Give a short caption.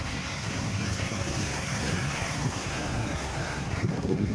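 Sea surf washing in steadily, with wind buffeting the microphone.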